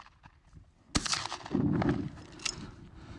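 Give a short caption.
A volley of hunting shotgun shots fired at driven wild boar.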